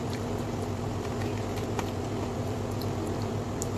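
Close-up chewing of sushi with soft wet mouth clicks, over a steady low hum.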